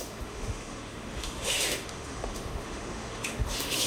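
Close-up mouth sounds of eating a soft, oily bread: biting and wet chewing, with short louder smacks near the start, about two seconds in and again near the end.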